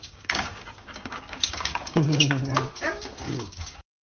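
A dog vocalizing in a drawn-out, whine-like call about halfway through, then a shorter falling call near the end. A few sharp knocks come before it.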